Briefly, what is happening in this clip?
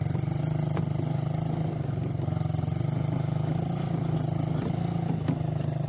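125cc ATV engine running steadily at an even pitch.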